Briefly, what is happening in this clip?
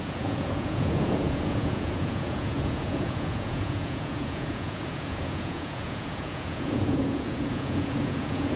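Thunder rumbling in repeated long rolls over a steady hiss of rain.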